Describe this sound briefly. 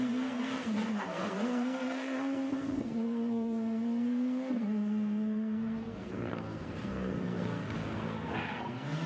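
Rally cars at speed on special stages, their engines revving up and dropping back again and again in a string of short clips, one of them a Mitsubishi Lancer Evolution.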